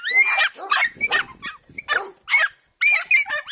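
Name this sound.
dog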